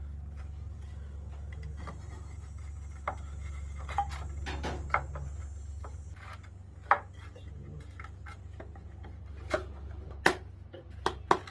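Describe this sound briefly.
Pine boards of a wooden bed frame knocking against each other as slats are set into the rails and the joints are driven together.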